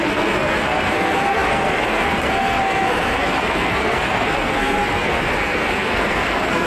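Large stadium crowd of football supporters, a dense steady wash of cheering and clapping.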